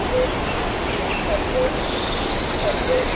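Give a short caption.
Flowing river water with birdsong.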